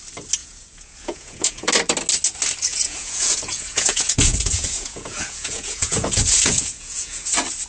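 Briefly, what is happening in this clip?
Handling noise as a dogfish is unhooked in a small boat: irregular rustling, scraping and clicking, with a few heavy knocks.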